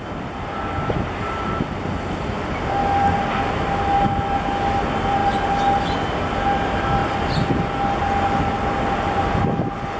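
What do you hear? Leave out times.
Rumble of vessel engines close by.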